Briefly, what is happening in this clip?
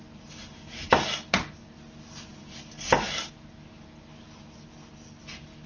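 Kitchen knife slicing through a tomato and striking a wooden cutting board.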